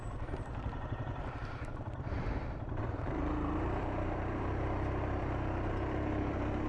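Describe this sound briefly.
Motorcycle engine running as the bike is ridden slowly over soft sand.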